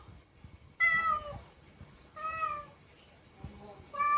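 Domestic cat meowing repeatedly: drawn-out meows about every second and a half, each sliding slightly down in pitch, with a softer, shorter meow just before the last one.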